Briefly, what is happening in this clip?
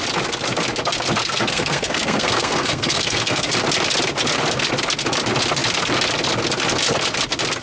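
Wind-driven rain and hail hitting the roof and windshield of a Ford Expedition, heard from inside the cabin: a steady, dense clatter of countless hits.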